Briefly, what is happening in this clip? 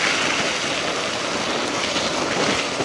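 Mountain bike tyres rolling over a gravel dirt road: a steady crunching hiss with small ticks of stones.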